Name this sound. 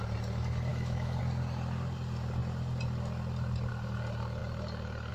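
tractor engine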